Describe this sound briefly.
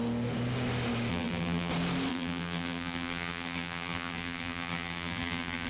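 Pro Stock pulling tractor's turbocharged diesel engine at full throttle hauling the weight sled.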